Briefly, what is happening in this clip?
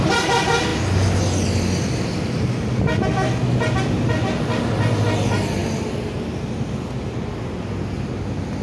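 Highway traffic driving past.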